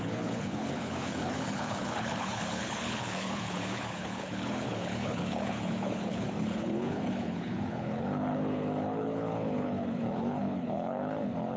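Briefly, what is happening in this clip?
4x4 ATV engine revving hard under load through mud.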